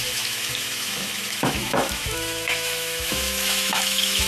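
Diced raw chicken breast sizzling as it goes into hot oil in a frying pan, with a wooden spoon stirring it and knocking sharply against the pan about four times.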